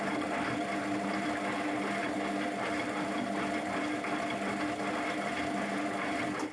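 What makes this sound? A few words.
washing machine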